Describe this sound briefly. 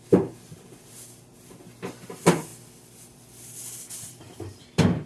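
Several sharp knocks and clunks of a refrigerator door being opened and shut as a container of grated zucchini is put away.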